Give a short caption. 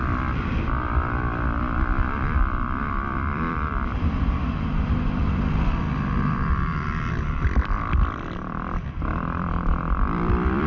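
Motocross bike engine running at race pace, revs rising and falling again and again as the rider works through the gears and the track.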